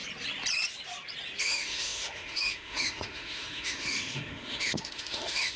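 Flock of lovebirds and budgerigars in an aviary giving many short high chirps and squawks. A sharp click comes about two and a half seconds in, and a louder knock just before the end.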